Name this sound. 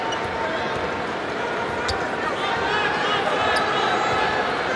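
basketball dribbling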